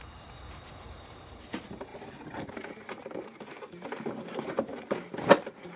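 Handling noise from toy packaging: plastic-wrapped Play-Doh cans set aside and a cardboard box gripped and shifted. It is a run of light irregular taps and rustles, with two louder knocks, one about five and a half seconds in and one at the very end.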